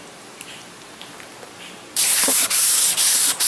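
Hand wet sanding: 400-grit wet sandpaper folded over a soft sponge block rubbed back and forth on soapy, primed fiberglass, cutting back a black guide coat. Four strokes of about half a second each start about halfway in, after near silence.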